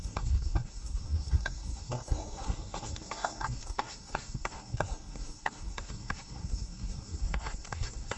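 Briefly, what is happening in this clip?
Steady high-pitched insect chirring, crickets or similar, with many short clicks and scrapes of a spoon against a metal pan as it is scraped out, under a low rumble.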